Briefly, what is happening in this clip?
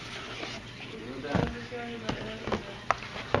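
Indistinct voices talking in the background.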